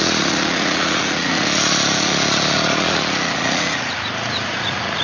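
KTM 500 EXC-F single-cylinder four-stroke dirt bike engine running under throttle. The revs rise about one and a half seconds in, and the sound fades after about four seconds.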